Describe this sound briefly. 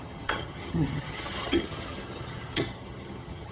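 A metal spoon tapping and scraping against an aluminium foil bowl while glutinous rice is packed in and pressed firm.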